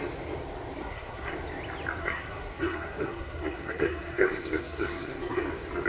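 Wild hogs grunting and squealing in a fast, uneven string of short calls.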